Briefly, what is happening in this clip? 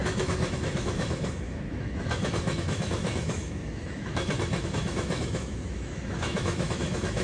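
Freight train cars rolling past close by, mostly tank cars and a loaded centerbeam flatcar: steel wheels clacking on the rails under a steady rumble.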